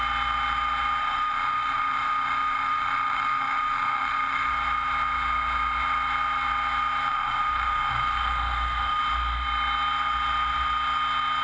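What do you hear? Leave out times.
Mikado Logo 600 SX electric RC helicopter heard from a camera on its own frame: a steady high motor-and-gear whine with the rotor turning.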